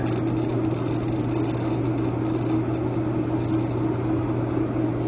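Synology RS1221+ rack-mount NAS running: a steady whir of its cooling fans with a constant low hum from its spinning Seagate IronWolf Pro hard drives, and a faint patter of the drive heads seeking as the drives are accessed.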